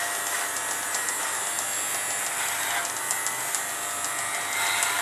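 Corded electric pet clippers running with a steady buzz as they shave thick dog fur, a little louder at moments.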